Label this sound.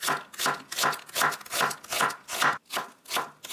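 knife chopping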